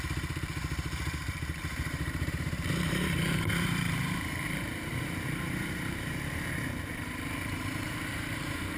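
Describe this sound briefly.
Suzuki DR350 single-cylinder four-stroke engine running at low speed.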